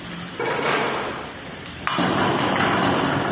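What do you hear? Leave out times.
Food sizzling in a hot wok.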